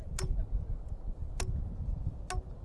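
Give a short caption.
Five sharp, irregularly spaced knocks with a short hollow ring, from a length of PVC pipe striking something hard, over a steady low rumble of wind and water.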